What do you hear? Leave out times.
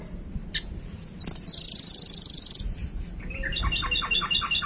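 Caged blue nuthatch (rambatan doraemon) calling: short, sharp high notes scattered throughout.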